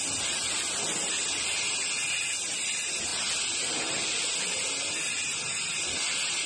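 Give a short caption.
Multi-head weigher running, with round granules rattling steadily across its vibrating stainless steel feed tray and pans, a dense rain-like hiss. Faint dull knocks come at irregular moments throughout.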